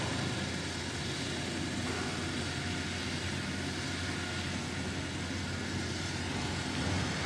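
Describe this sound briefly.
Helicopter running on the ground ahead of take-off: a steady turbine and rotor noise with a low hum underneath, holding an even level throughout.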